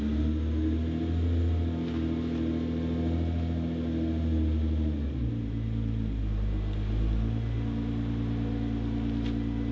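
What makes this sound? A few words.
car engine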